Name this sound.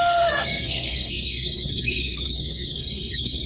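rooster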